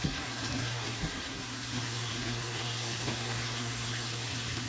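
Steady low mechanical hum over a constant hiss, with a soft knock about a quarter second in and another about a second later.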